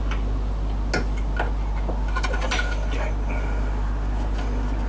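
Light metallic clicks and taps of an MGB gearbox dipstick being worked in its tube on the transmission tunnel during an oil-level check. There are two single clicks about a second in, then a quick cluster of clicks with a brief ring a little later.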